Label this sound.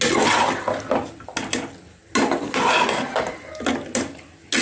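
ladle and pot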